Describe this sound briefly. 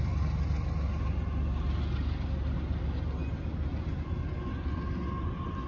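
Train running by with a steady heavy low rumble and faint steady whines above it.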